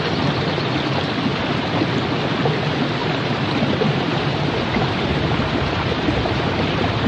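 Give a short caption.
River water flowing in a steady, unbroken rush.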